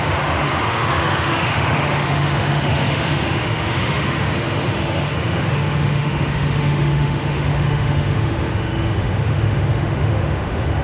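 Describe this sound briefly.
The four CFM56 turbofan engines of an Airbus A340-300 running at low taxi power as the airliner taxis onto the runway: a steady jet whine over a low rumble.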